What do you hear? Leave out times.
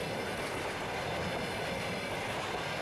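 Passenger coaches passing close by at speed: a loud, steady noise of steel wheels running on the rails.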